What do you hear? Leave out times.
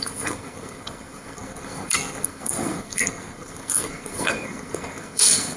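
A person chewing food close to a clip-on microphone, with scattered short, crisp crunches from biting through pickled crab and raw cucumber.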